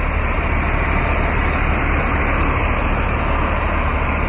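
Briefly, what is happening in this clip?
A vehicle engine idling: a steady low rumble that holds even throughout.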